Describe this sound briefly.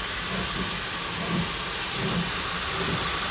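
A South African NGG16 Beyer Peacock Garratt steam locomotive standing and hissing steam.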